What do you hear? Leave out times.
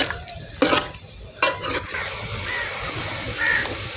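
A steel spoon stirring chicken pieces in an aluminium karahi, scraping and clanking against the pan at irregular intervals.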